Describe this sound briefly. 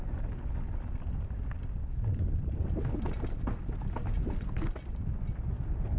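Mountain bike descending a dirt trail at speed: a steady low rumble of tyres and wind buffeting the bike-mounted microphone, with frequent sharp clicks and rattles from the bike jolting over roots and bumps.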